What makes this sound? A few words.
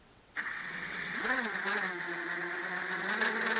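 quadcopter drone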